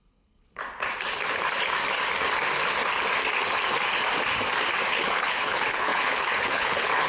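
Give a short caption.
A moment of near silence.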